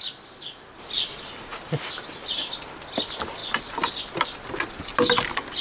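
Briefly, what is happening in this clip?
Small birds chirping over and over in short, high notes.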